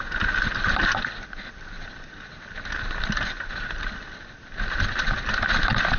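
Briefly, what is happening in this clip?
Mountain bike riding fast down a rocky singletrack: tyres crunching over loose stones and the bike knocking and rattling over bumps.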